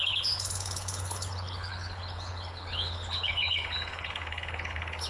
Suchy Las, field track - bird in action
a bird chirping away in a tree. i was able to hear it from a great distance and was determined to find it. since it didn't stop the call i tracked it within a few minutes.